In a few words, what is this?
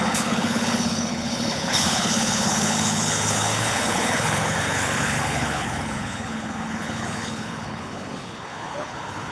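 fire engine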